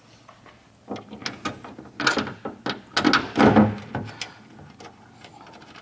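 Door card panel being handled against a Suzuki Jimny's rear door as its mounting bolts are started by hand: a run of clicks, knocks and scrapes, with the two loudest knocks about two and a half and four seconds in.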